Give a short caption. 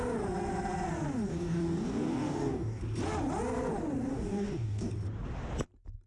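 Five-inch FPV racing quadcopter's brushless motors and propellers whining, recorded on the quad itself, the pitch rising and falling as the throttle changes.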